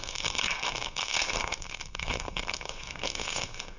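Clear plastic wrap crinkling and tearing as it is peeled off a stack of game cards: an irregular run of small crackles.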